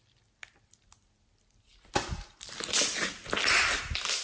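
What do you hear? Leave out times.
Fluffy slime being squeezed, stretched and folded by hand, giving dense runs of short, irregular clicks and pops.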